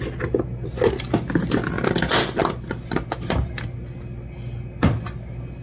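A wooden spoon knocking and scraping against a plastic food container and a plastic lid being pressed on. It is an uneven run of short knocks and clicks, the loudest about two seconds in and another sharp one about four and a half seconds in.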